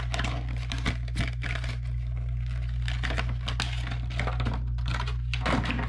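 Plastic lure packaging crinkling and rustling in the hands as it is torn open, a string of irregular crackles.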